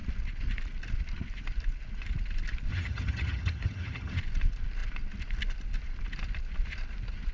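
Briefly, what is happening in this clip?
Road bike rattling and clattering over rough cobblestones, picked up through a camera mounted on the handlebars: a constant rush of jolting knocks over a low rumble.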